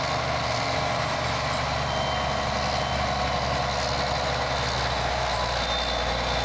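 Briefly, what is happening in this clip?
Case IH tractor engine running steadily at working speed while the grain cart's unloading auger runs, conveying shelled corn into a semi trailer: a continuous low engine drone under a dense mechanical din.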